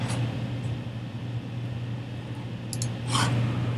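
A few faint clicks of computer use over a steady low hum, with a short soft rush of noise about three and a half seconds in.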